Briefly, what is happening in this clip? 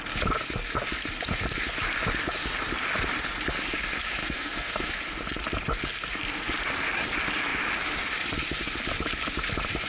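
Mountain bike descending a loose dirt trail at speed.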